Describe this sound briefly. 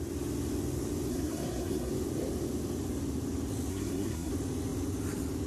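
Dirt late model race car V8 engines running hard.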